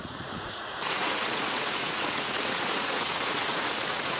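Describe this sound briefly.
Heavy rain pouring down, a steady dense hiss.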